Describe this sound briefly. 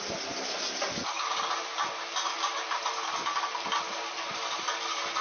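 Hand sanding of a Royal Enfield Bullet's painted steel side box with sandpaper: a continuous rasping scrape made of many uneven strokes, as old paint and rust are rubbed off.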